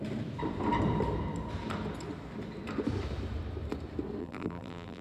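Clicks, knocks and rumbling handling noise from objects being moved about on a table close to a microphone, with a brief high steady tone about half a second in.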